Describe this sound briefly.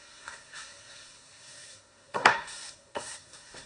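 Kitchen utensils handled on a floured benchtop.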